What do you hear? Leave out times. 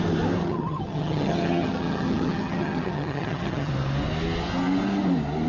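Sea-Doo Rotax two-stroke engine in a mini jet jon boat, revving up and down as the boat throws spray in hard turns; its pitch drops and climbs again several times.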